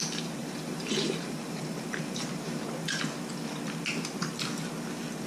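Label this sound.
cutlery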